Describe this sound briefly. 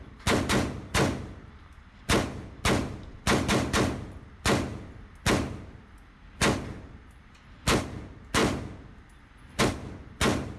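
Pistol shots on an indoor range, fired one at a time at irregular intervals.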